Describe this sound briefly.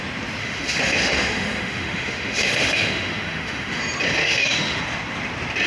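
Intermodal freight train rolling past, its car wheels clacking over the track in a steady rhythm.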